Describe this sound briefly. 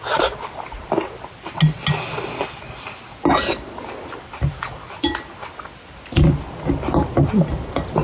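A person chewing and crunching salad, with irregular crisp crunches and bites.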